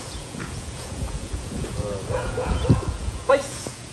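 Footsteps thudding on grass as a handler walks a puppy on a leash. A dog gives a brief vocalization about two seconds in.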